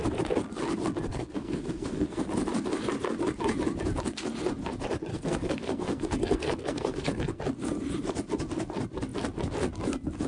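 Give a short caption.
A squishy ball covered in soft rubbery strands rubbed and squeezed rapidly right against the microphone: a dense, continuous scratchy crackle of many tiny clicks.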